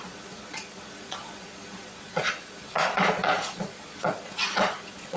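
Raw fish pieces and sliced vegetables being mixed by hand in a non-stick frying pan. A few faint clicks at first, then a quick run of short, light knocks and rustles against the pan from about halfway through.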